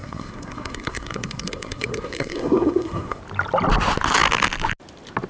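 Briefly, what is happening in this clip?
Underwater sound picked up by a spearfisher's camera.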